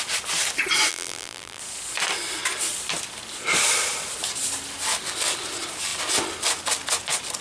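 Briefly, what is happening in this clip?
Microfiber cloth rubbing and wiping over small holster parts: a run of short, irregular scuffing and rustling strokes.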